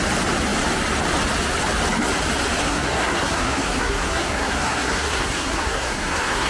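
Small waves washing and lapping over a flat sandstone rock shelf at the water's edge: a steady wash of water with a low rumble underneath. One short, louder sound comes about two seconds in.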